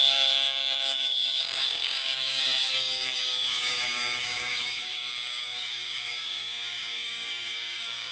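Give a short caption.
Ridgid 18V subcompact brushless 3-inch multi-material saw cutting metal with a high motor whine.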